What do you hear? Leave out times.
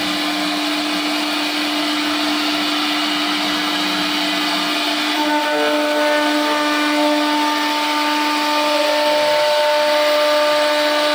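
CNC router spindle (Champion SR-1325) running at speed with a steady whine while its bit carves a profile into wood.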